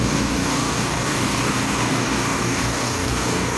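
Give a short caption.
Small gasoline engines on a twin-rig pressure-washing trailer running steadily at a constant speed, driving their triplex pumps.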